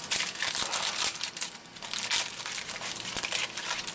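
Trading-card pack wrapper being torn open and crinkled in the hands: a run of crackles, with two sharper snaps about a second in and just past two seconds.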